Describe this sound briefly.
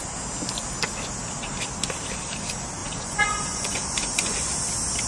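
Eating in a parked car: faint clicks of a plastic fork in a foam takeout container over a steady low rumble.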